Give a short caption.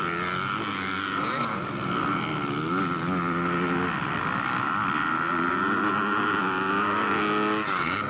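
Several motocross dirt bike engines revving up and down as they ride the track, their pitches overlapping and rising and falling, with a steady high whine underneath.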